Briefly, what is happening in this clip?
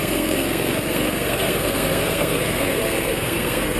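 Rental go-kart engine heard onboard, its pitch rising and falling as the kart speeds up and eases off through the corners, with a steady rush of noise underneath.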